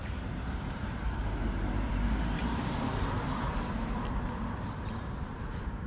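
A car driving past on the street, its engine and tyre noise swelling a couple of seconds in and then fading as it moves away.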